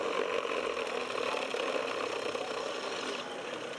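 A robot's electric drive motors and gearing running, with trade-show hall noise behind. The higher part of the noise stops shortly before the end.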